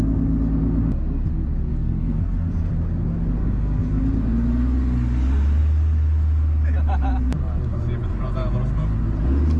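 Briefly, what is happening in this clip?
Pickup truck driving on wet roads, its engine and road noise heard from inside the cab. Over it are a voice and held low tones that change pitch in steps.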